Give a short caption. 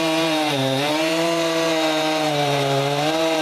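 Stihl 500i fuel-injected chainsaw at full throttle cutting through a log of dried red oak.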